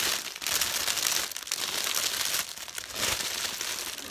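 Clear cellophane wrap crinkling as it is gathered and bunched together by hand, in several spells of rustling with short pauses between them.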